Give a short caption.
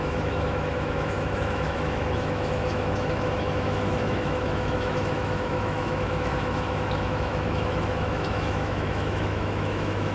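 Aquarium aeration and filter pumps running: a continuous bubbling from the air lines over a steady mechanical hum, unchanging throughout.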